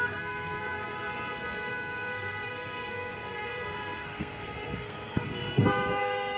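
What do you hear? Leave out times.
Car horns in a passing convoy honking together in long, overlapping blasts at several pitches at once.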